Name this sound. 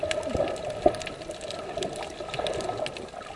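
water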